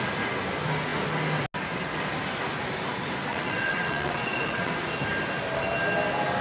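Kiddie ride-on train rolling along a tiled floor with a steady rumbling hiss, and faint high tones joining a few seconds in. The sound drops out for a split second about one and a half seconds in.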